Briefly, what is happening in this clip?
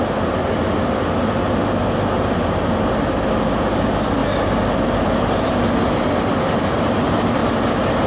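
Class 43 HST power car with an MTU diesel engine, running steadily as the train rolls into the platform and comes to a stop.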